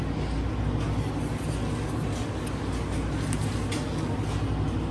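Steady low rumble of shop room tone, with a few faint ticks.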